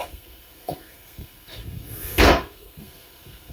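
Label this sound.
cabinet door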